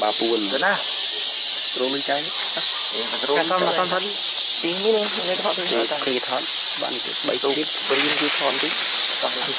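A steady, high-pitched insect drone, with a person talking off and on over it.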